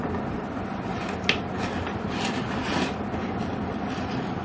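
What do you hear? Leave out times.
Hands rubbing and handling a coil of bare copper wire, with a few sharp clicks and scrapes from the wire turns, three of them louder, over a steady background hum.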